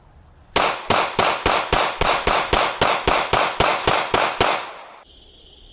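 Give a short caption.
Ruger P95 9mm semi-automatic pistol fired as fast as possible to empty the magazine.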